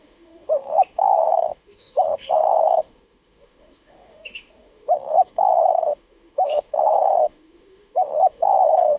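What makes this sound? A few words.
dove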